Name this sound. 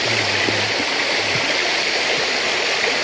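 stream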